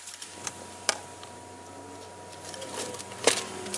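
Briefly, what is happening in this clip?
Sharp clicks and taps as a laptop's bottom cover is pressed down onto the chassis and its clips snap into place.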